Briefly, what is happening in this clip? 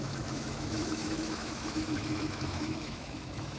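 Jet ski engine running steadily under way.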